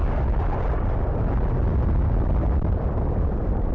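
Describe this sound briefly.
Aftermath of a car's LPG tank bursting: a loud, steady rumbling rush of noise with no separate bangs.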